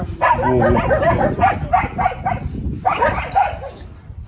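Yard dogs barking in quick runs of several barks a second, with a short pause about two-thirds of the way through and dying down near the end.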